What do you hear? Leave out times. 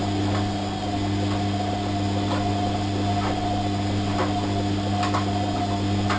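Front-loading washing machine tumbling laundry in the wash phase of a cottons 60 °C cycle: the drum motor runs with a steady hum and irregular light ticks.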